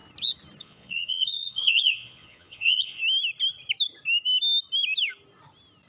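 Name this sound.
magpie-robin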